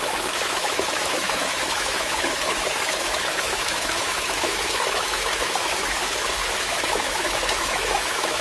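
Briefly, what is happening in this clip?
Water of a small waterfall and stream running and splashing in a steady, even hiss, bright with little low rumble.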